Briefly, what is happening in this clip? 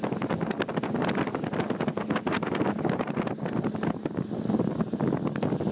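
Wind buffeting the microphone on a motorboat running at speed, over the steady rush of the boat and the water.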